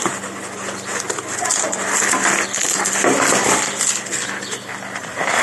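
Rustling, crinkling and light clicks as a fabric knee guard, its cardboard backing card and a paper booklet are handled, busiest in the middle, with a swelling scrape near the end.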